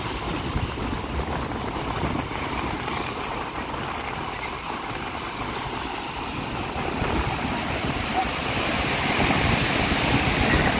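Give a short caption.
Sea surf breaking and washing up the beach, with wind buffeting the microphone.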